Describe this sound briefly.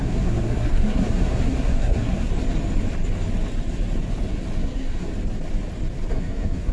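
Truck engine running: a steady low rumble with no break.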